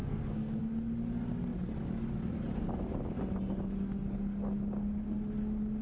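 Small engine of a Japanese kei mini truck, heard from inside the cab while driving, with road and wind noise. Its hum drops in pitch about one and a half seconds in, then slowly climbs as the truck picks up speed.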